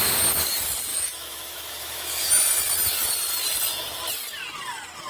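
Electric miter saw's blade cutting through an aluminium angle section, a high-pitched metal-cutting whine in two spells. Near the end the motor winds down with a falling whine.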